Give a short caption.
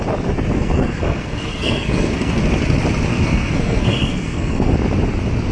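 Street ambience: steady traffic noise with wind rumbling on the microphone and voices in the background, with a few short high beeps scattered through it.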